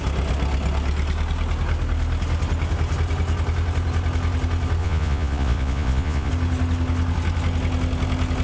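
Tractor's diesel engine running steadily while pulling a round baler that is picking up a windrow, with a fast, even engine pulse. A steady higher hum joins about two seconds in and grows stronger about four seconds in.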